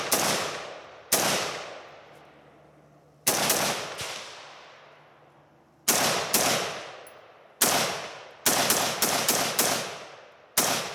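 Armalite SPR Mod1 AR-15 firing 5.56 rounds semi-automatically: more than a dozen shots at an uneven pace, some in quick strings and others after pauses of up to about two seconds. Each shot is followed by a long, fading echo.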